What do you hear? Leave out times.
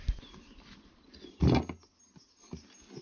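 Metal engine parts clinking, scraping and rattling as a two-stroke engine's crankcase is taken apart by hand with a screwdriver on a wooden table.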